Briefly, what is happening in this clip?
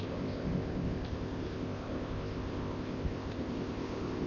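Steady rush of river water pouring over a dam spillway.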